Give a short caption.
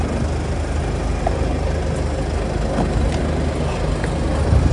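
Steady low rumble of vehicles in a city street.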